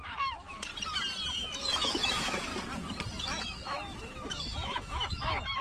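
A flock of birds calling over one another: many short, overlapping calls that bend in pitch, over a steady low rumble.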